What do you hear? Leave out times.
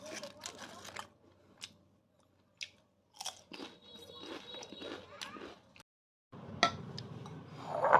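Lay's potato chips crunching as they are chewed, in short crackly bursts.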